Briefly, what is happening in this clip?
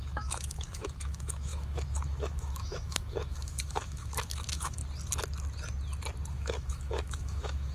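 A person chewing and crunching a mouthful of papaya salad and raw vegetables close to the microphone: irregular crisp crunches and mouth clicks over a steady low rumble.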